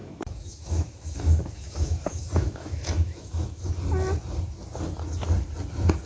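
Domestic hens clucking softly in short, scattered notes, over a low rumble on the microphone.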